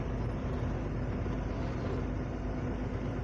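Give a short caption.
Steady running of an idling diesel engine, a low hum under an even mechanical noise.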